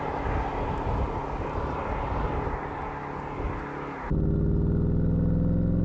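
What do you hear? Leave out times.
BMW M850i xDrive Gran Coupe's 4.4-litre twin-turbo V8 running as the car drives.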